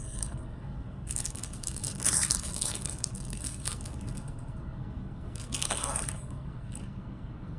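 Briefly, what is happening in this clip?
Hands placing peppermint candies into icing on a gingerbread house roof: a few short crinkling, crunching handling noises.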